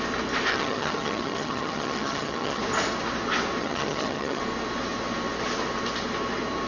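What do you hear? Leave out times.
Meeting-room ambience: a steady hum of room noise, with scattered clicks, knocks and paper rustles from people handling documents at the table.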